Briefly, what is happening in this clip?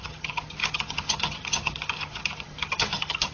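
Typing at about 60 words per minute on a Cooler Master Storm QuickFire Rapid mechanical keyboard with linear Cherry MX Black switches and MT3 /dev/tty keycaps: a quick, uneven run of key presses broken by a few brief pauses.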